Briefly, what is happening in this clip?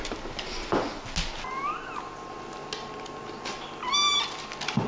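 Kittens mewing.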